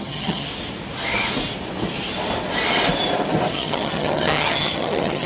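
BR Standard Class 9F 2-10-0 steam locomotive 92214 moving slowly tender-first, with a slow, regular beat of steam exhaust bursts about every second and a half, each with a brief high squeak, over a low rumble of the engine rolling on the rails.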